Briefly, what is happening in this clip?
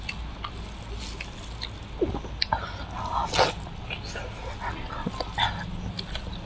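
Close-up chewing of juicy braised pork, with wet lip smacks and scattered short mouth clicks and a couple of louder smacks.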